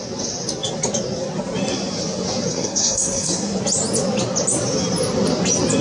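Small birds chirping: a cluster of short, very high, quickly rising chirps from about two and a half to five and a half seconds in, over a steady low background noise that slowly grows louder.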